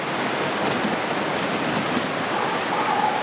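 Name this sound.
floodwater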